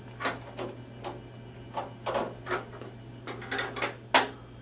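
Plastic clicks and knocks from a document scanner as its feed roller is fitted back in and its hinged covers are shut: a string of separate clicks, ending in the loudest clunk about four seconds in as the top section closes.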